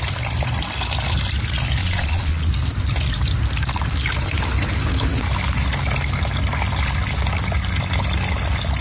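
Water pouring in a steady stream from a bamboo spout and splashing as ingredients are rinsed under it, with a low rumble underneath.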